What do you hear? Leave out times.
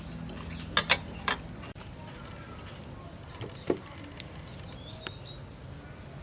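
A metal spoon clinking against a ceramic bowl.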